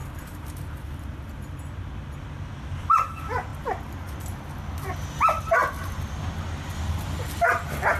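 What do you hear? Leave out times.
Border collies playing: short, sharp barks, several coming in quick pairs, with softer yips and whimpers later as the dogs wrestle, over a steady low rumble.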